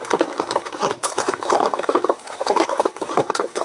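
Plastic airbox of a 2016 Yamaha Viper RTX snowmobile being wiggled and pulled free of the engine bay by hand: a quick, irregular run of knocks and scrapes.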